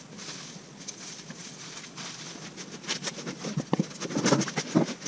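Cloth rubbing and scuffing over a turned pecan bowl as it is wiped down by hand, faint and scratchy, with light clicks and knocks from handling the bowl in the second half.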